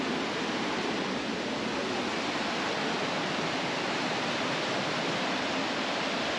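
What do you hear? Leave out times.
Fast river rushing over rocky rapids, running high with a strong current from the rainy season.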